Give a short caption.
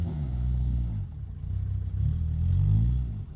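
Suzuki Jimny engine revving in repeated surges as it climbs a loose rocky slope under load.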